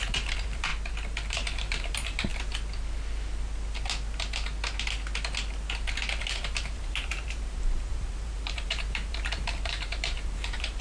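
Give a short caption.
Typing on a computer keyboard: quick runs of faint keystroke clicks broken by short pauses.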